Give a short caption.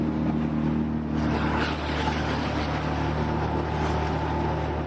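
Outboard motor on an inflatable rescue boat running under way at a steady pitch, with water rushing past the hull.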